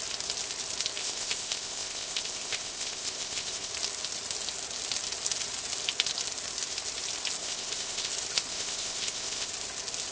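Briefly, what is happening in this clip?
Steady rain: an even, high hiss with many small drop ticks scattered through it.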